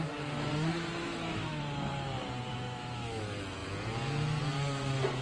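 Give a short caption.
Chainsaw running at high revs while cutting.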